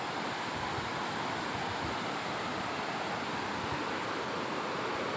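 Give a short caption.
Steady rush and slosh of muddy floodwater around someone wading waist-deep through it.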